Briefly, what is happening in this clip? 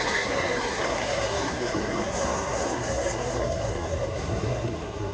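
Jet airliner's engines running at high power on the runway.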